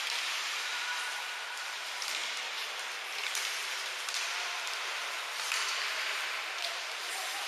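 Ice hockey play on the rink: a steady scraping hiss of skates on ice, with scattered sharp clacks of sticks and puck; the loudest knock comes about five and a half seconds in.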